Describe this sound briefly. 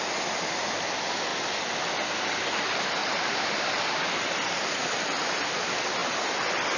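A waterfall's falling water makes a steady, even rush.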